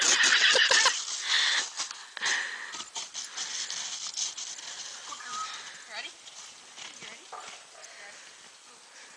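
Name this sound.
sled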